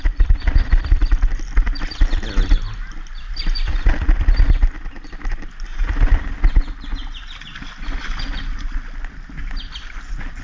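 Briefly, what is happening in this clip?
Spinning reel being cranked while fighting a hooked trout.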